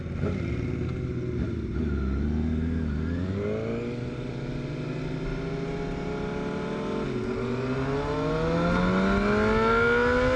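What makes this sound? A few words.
motorcycle engine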